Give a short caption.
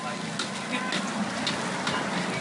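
Hot oil sizzling steadily as dumplings deep-fry in a wok, with a series of sharp metal clinks from a utensil against the pans.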